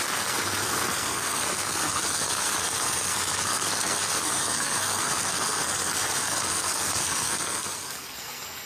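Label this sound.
rain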